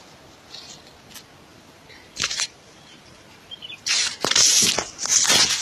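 Handling noise from a wired earphone's inline microphone as it is picked up by its cable and brought to the mouth: a single click about two and a half seconds in, then a flurry of loud scrapes and knocks from about four seconds in.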